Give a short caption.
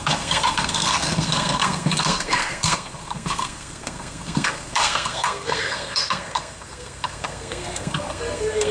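Irregular clicks, rustles and scrapes from hands and pliers working stiff 12-gauge wire into a plastic electrical box and fitting the box into a drywall cutout.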